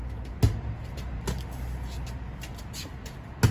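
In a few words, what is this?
volleyball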